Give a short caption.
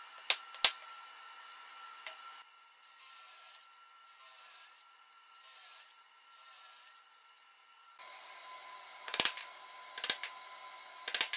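Hammer tapping glued wooden dowels into an oak workbench part: sharp knocks in quick groups. Before the knocking come four short squeaky rasps.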